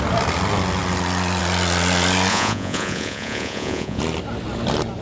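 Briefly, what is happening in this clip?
Vintage hot rod engines running and accelerating on a dirt track.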